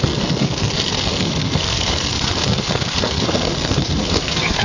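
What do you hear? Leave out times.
Heavy wind buffeting on the microphone over a motorcycle engine running steadily while riding.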